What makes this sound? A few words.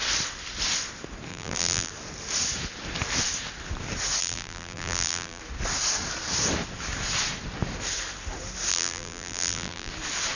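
broom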